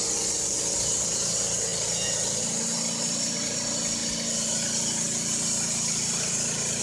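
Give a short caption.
Wood-Mizer LT15 portable band sawmill cutting a pine log: its Kohler Pro-15 petrol engine running steadily under load, with a high hiss from the band blade in the wood.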